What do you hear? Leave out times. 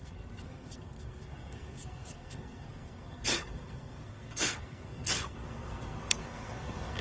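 Sharp knocks and clicks of parts and tools being handled during work on a car battery and its terminals.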